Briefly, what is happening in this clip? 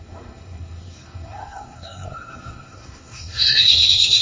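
Outdoor village ambience.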